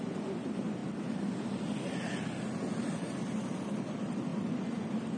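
Busy city road traffic: motorcycles and cars running past close by, a steady engine hum under a constant rush of noise, with one vehicle passing louder about two seconds in.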